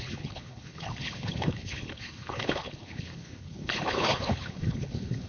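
Water sloshing and splashing as a man wades into shallow river water, over the steady rumble of wind on the microphone. The loudest splash comes about three and a half seconds in.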